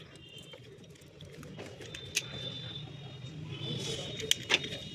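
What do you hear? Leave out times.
Hands handling plastic wiring-harness connectors and corrugated loom.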